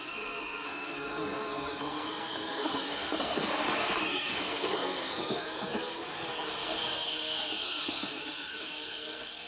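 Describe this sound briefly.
Z-scale model train running: the tiny electric motor's high whirring and the wheels on the rails grow louder as it passes close.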